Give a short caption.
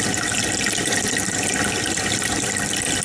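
Aquarium water bubbling and trickling steadily, with a constant crackle of small air bubbles breaking at the surface from the tank's aeration.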